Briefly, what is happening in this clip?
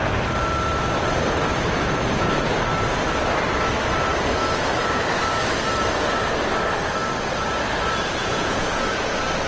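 Boeing 787-9 airliner's jet engines and rumble just after touchdown as it rolls out along the runway.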